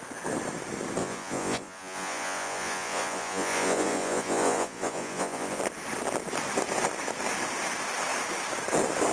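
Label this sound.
wind and water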